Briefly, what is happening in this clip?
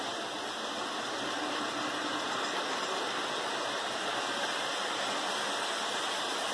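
Several three-rail O gauge model trains running together around a layout: a steady rumble and hiss of metal wheels rolling on tinplate track, without a clear rhythm.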